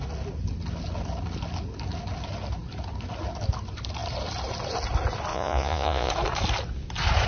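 Small waves lapping and trickling at a pebbly lake shore, then a louder rush of splashing for the last second or so as a toy RC jet ski comes in close, throwing up spray.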